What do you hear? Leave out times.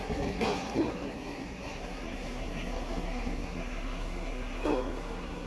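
Mitsubishi diesel engine of a new 5-ton forklift running steadily as the forklift drives through a steel shipping container, with a few metallic clanks along the way.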